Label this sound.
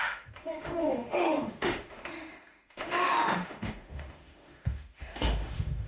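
wrestling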